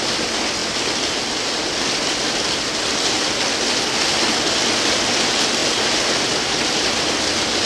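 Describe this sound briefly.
Heavy rain hitting a roof: a steady, dense hiss with no single drops standing out and no let-up.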